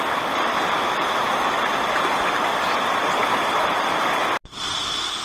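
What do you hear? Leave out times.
Shallow river rapids, water rushing steadily over rocks, with a steady high insect trill behind.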